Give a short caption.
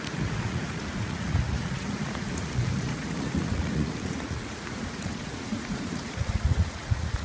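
Steady rain with occasional sharp drop ticks.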